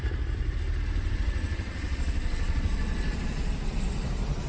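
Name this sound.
motorcycle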